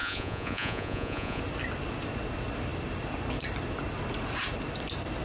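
A person chewing mouthfuls of soft, sauced spiral pasta fed in with chopsticks: faint, with about five short wet clicks and smacks scattered through.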